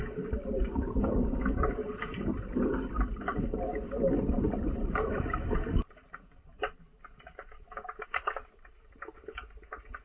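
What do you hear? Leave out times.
Underwater sound of a rocky reef.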